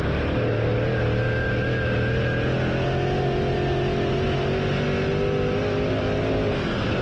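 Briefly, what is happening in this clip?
Dirt late model race car engine at racing speed, heard on board from under the car.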